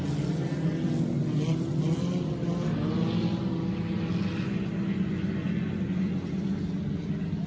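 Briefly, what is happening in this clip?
Several sport compact race cars' four-cylinder engines running hard together as a pack. Their pitches rise and fall as the cars accelerate and back off.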